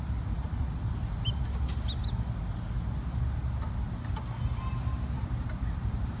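Young chickens peeping: three short high peeps between about a second and a half and two and a half seconds in, over a low steady rumble.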